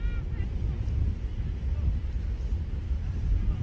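Wind buffeting the camera microphone, a gusty low rumble. Near the start there is one short rising-and-falling call from a distant voice.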